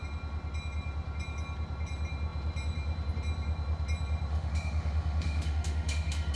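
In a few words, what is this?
diesel locomotive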